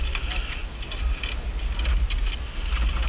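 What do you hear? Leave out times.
Irregular light metal clicks and clinks of climbing harness gear, such as safety carabiners and a pulley against the course's steel cable.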